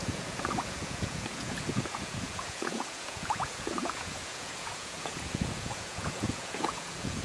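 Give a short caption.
Small sea waves lapping and splashing irregularly against the shore, over a steady faint hiss.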